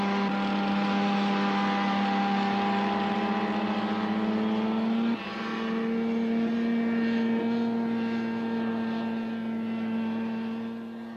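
Pindair Skima 4 inflatable hovercraft running, a steady engine and propeller drone. About halfway through, the pitch steps up slightly and abruptly, and the sound fades away near the end.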